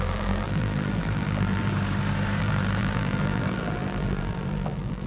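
Off-road vehicle engine running steadily while driving uphill on a rough mountain track, with rumbling tyre and road noise; the engine note shifts slightly about a second in.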